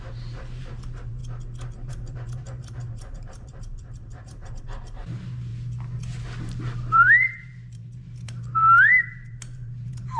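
Grooming scissors snipping in quick fine clicks over a steady low hum, then a doodle whining: two loud rising whines in the second half and short falling whimpers near the end, as the dog protests having its paw trimmed.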